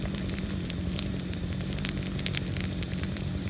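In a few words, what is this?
brush fire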